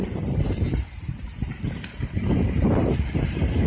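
Low, irregular rumble of wind buffeting a phone's microphone while walking outdoors.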